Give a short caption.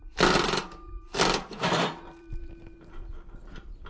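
Impact wrench running in a series of short hammering bursts.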